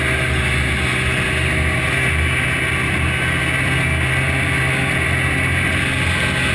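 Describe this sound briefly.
Snowmobile engine running steadily while following the dog team.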